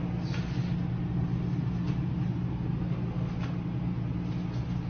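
Steady low hum in a kitchen, with a few faint clicks.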